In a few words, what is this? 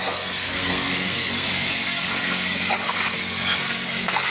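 trowel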